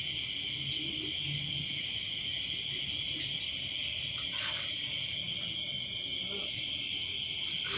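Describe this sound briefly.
Night chorus of crickets, a dense, steady, high-pitched trilling, with faint low calls underneath.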